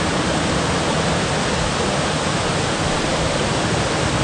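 Steady hiss of a shallow river running among rocks at the water's edge.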